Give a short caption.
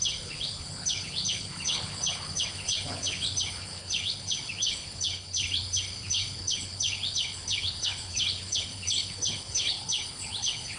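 Forest wildlife ambience.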